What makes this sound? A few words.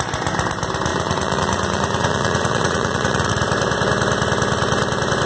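generator engine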